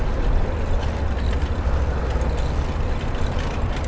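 Wind rumble on a chest-worn lavalier microphone with a furry windscreen while a bicycle is ridden: a low, buffeting rumble that rises and falls, with a thin hiss above it.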